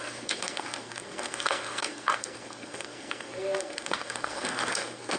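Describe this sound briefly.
Acer laptop keyboard keys clicking in irregular runs as someone types and presses keys.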